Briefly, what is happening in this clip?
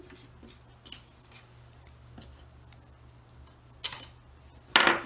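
Small robot parts and tools being handled and set down on a wooden workbench: scattered light clicks and knocks of hard metal and plastic pieces.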